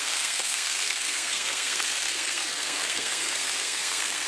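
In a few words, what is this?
deep frying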